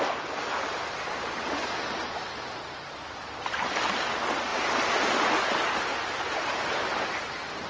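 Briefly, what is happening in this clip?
Waves washing in.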